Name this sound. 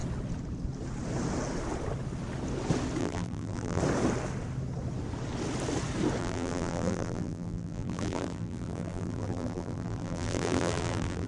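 noise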